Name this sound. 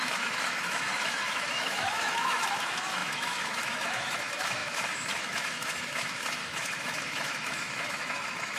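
table tennis ball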